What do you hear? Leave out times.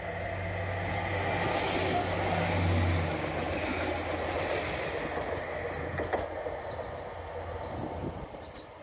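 Stadler FLIRT diesel multiple unit approaching and passing by.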